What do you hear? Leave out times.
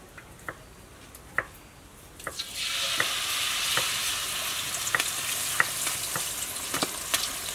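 Whole chickens deep-frying in hot oil in a large wok: steady sizzling and crackling with sharp pops of spattering oil.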